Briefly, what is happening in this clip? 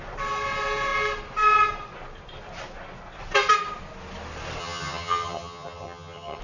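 A bus horn honking from inside the bus.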